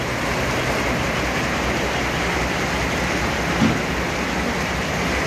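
Steady, even whooshing noise of sawmill machinery running, with one short knock about four seconds in as the teak log is worked onto the saw carriage.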